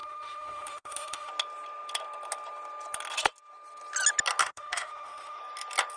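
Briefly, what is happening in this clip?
A Milwaukee cordless impact tool fires in short bursts, spinning up and down as it runs nuts down on the front air bag mount. The bursts are broken by abrupt cuts, over a steady faint high hum.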